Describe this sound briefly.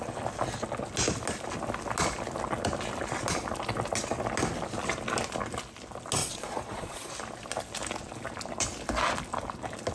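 Liquid bubbling at a steady boil, with scattered sharp clinks and knocks of metal utensils throughout.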